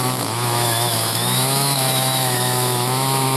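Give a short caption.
Backpack brush cutter's small engine running at high revs, its pitch rising and falling as the cutting head is swung through tall grass.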